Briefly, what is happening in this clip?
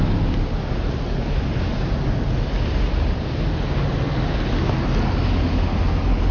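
Wind buffeting the body-worn camera's microphone as a low rumble, over the hiss of a rain-wet street.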